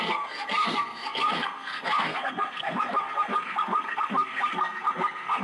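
Zebras calling: a rapid, overlapping series of short barking yelps, each falling in pitch, about three a second, over a steady high tone.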